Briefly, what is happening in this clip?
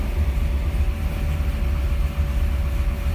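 The engine of a 1965 Dodge Coronet altered-wheelbase car, run by Holley engine management, idling steadily after a cold start, heard from inside the cabin.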